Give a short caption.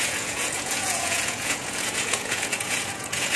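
Plastic film crinkling and rustling as hands squeeze and smooth a plastic-wrapped ball of sticky rice packed around a whole chicken.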